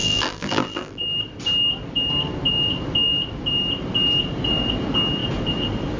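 Train exterior door opening with a few mechanical clicks, under a high-pitched warning beep repeating about twice a second that stops about six seconds in. Low steady hum of the train underneath.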